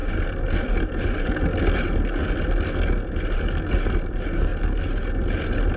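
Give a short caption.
Steady rumble of wind and road noise from a fixed-gear bicycle in motion.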